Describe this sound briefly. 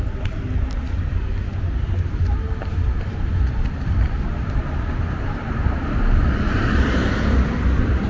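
Street traffic noise: a steady low rumble.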